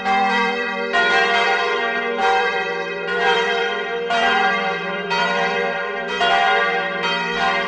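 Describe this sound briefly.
Full peal of four bronze church bells tuned d', f', g' and b', cast by Junker of Brilon, swinging and striking in quick, overlapping strokes, heard up close inside the bell tower.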